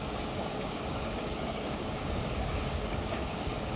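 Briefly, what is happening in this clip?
Steady churning-water noise and a faint low hum from a paddlewheel aerator running on a fishing pond.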